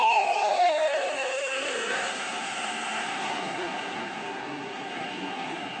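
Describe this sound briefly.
Fire apparatus siren on a responding engine or squad.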